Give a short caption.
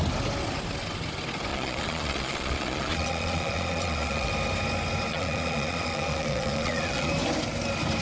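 JCB 3DX backhoe loader's diesel engine running as it digs and loads, with a strong low rumble in the first part and a steady high whine later on. The engine sound shifts abruptly several times.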